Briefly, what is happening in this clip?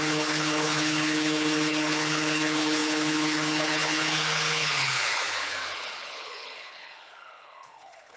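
Makita 18V cordless random orbital sander running steadily while sanding a wood slice.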